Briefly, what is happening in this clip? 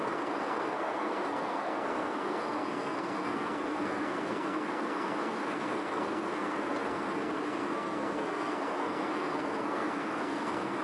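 MTR M-Train electric multiple unit running at steady speed through a tunnel, heard from inside the car. Its wheels and air give a constant rumble and rush, with a faint whine over it.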